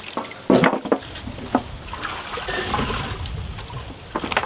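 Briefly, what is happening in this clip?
Water splashing and pouring as whole raw chickens are washed in a large steel pot of water and on a wet steel tray.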